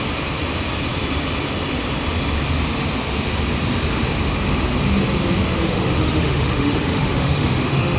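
MTR M-Train (Metro Cammell electric multiple unit) pulling into an underground platform behind platform screen doors. Its rumble grows steadily louder, and a faint falling whine comes in the middle as it slows.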